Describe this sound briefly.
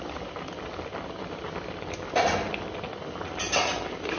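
A pot of sheer khurma, milk with vermicelli and dates, bubbling steadily at the boil. Three short knocks break through the bubbling.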